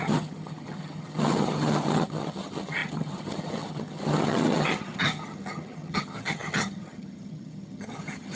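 A small dog panting in breathy bursts at close range, with a few sharp clicks in the middle.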